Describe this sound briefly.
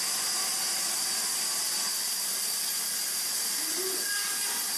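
Band saw running, its thin blade cutting through a grey porous block with a steady hiss.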